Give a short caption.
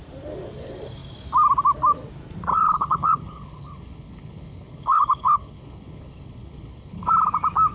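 Zebra dove cooing.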